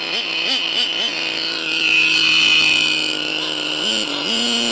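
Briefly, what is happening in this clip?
HPI Savage X nitro RC monster truck's small glow engine running with a steady high-pitched drone, its revs rising briefly a few times as the throttle is blipped.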